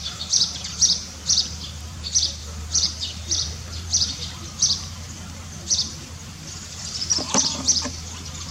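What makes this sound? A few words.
bird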